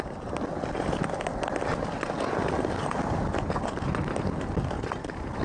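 Ice skates gliding and scraping over natural ice, in a steady rhythm of strokes with a sharp tick about once a second.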